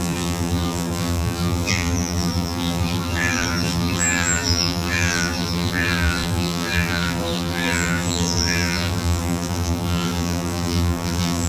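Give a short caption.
Birds calling outdoors over a steady low background noise.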